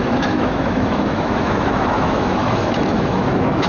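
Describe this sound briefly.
Cafe ambience: a steady hiss of rain against the windows under a low room murmur.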